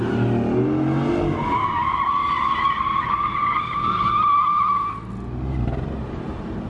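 Sports car engine revving, then its tyres squealing in one long steady screech for about three and a half seconds that cuts off suddenly, leaving the engine's lower rumble.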